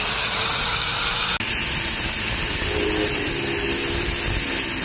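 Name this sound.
angle grinder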